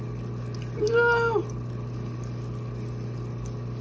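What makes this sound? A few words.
aquarium hum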